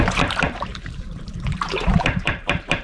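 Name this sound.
chopping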